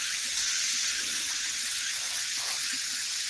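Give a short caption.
Steady high-pitched outdoor hiss, with a few faint soft ticks now and then.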